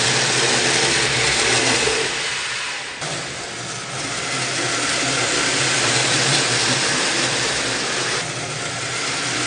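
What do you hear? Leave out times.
HO-scale slot car trucks running laps on plastic slot car track: a steady small-electric-motor hum mixed with the noise of the trucks running along the track.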